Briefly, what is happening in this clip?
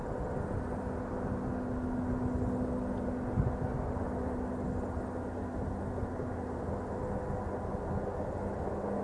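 Diesel locomotive engine running steadily, a constant low drone with a steady pitched hum that swells and fades slightly.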